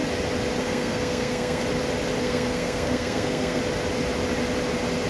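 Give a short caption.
Steady mechanical hum: an even rushing noise with a constant low droning tone, unchanging throughout.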